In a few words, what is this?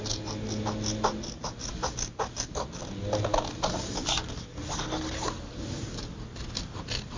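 scissors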